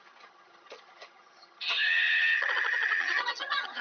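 A few faint crunches of chewing. About two seconds in, a loud, steady, high-pitched alarm-like buzzer tone lasts about a second and a half and cuts off sharply. A short vocal cry follows near the end.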